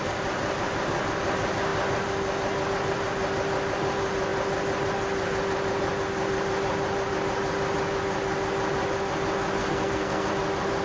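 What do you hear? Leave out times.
Vintage stationary machinery in an engine hall running steadily: an even mechanical hum with a constant whine that does not change.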